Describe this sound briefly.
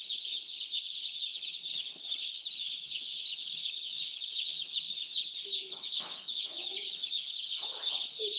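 A brood of week-old chicks peeping continuously, many high, short cheeps overlapping into one steady chorus.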